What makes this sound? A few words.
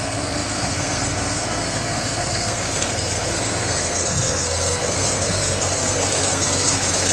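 truck engine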